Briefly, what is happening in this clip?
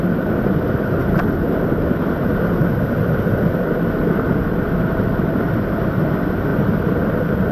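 Whitewater rushing over rocks in a small stream cascade right beside the microphone: a loud, steady roar.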